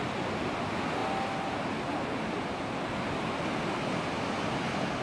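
Sea surf breaking and washing over a rocky, boulder-strewn shore: a steady rushing wash of waves.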